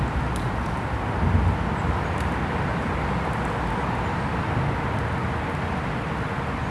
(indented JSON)
{
  "title": "Parking Garonne, Chem. de la Garonne, Toulouse, France - bridge, metalic structure 2",
  "date": "2021-11-11 15:30:00",
  "description": "pont, structure metalique, trafic, voiture, oiseaux\ngoute d'eau du pont",
  "latitude": "43.62",
  "longitude": "1.40",
  "altitude": "121",
  "timezone": "Europe/Paris"
}